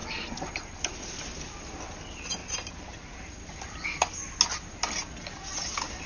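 A metal spoon stirring food in a small steel pan, giving scattered light clicks and scrapes of metal on metal, with a quick run of clicks near the middle.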